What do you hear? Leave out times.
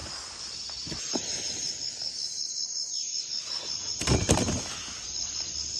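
Insects chirring in a steady, high, finely pulsing drone, over light rustling in grass and leaf litter.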